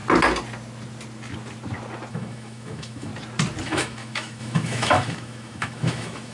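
A panelled closet door being opened: a sharp knock of the knob and latch just after the start, then a few scattered knocks and bumps of handling, the loudest about five seconds in.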